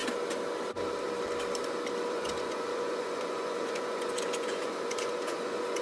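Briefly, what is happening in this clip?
Grill brush scrubbing a hot clamshell grill's plates coated in liquid grill cleaner, with a steady kitchen machine hum underneath.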